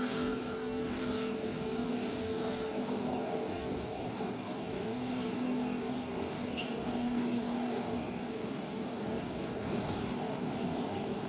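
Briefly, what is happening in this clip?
Jet airliner engines running: a loud, even rush with two steady low hums underneath.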